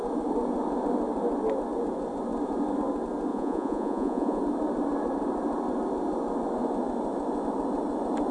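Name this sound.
siren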